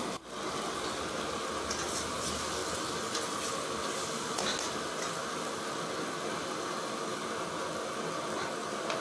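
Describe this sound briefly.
Chicken, tomato and capsicum sizzling in a frying pan while a steel ladle stirs and scrapes through them, with a few light ladle clicks against the pan.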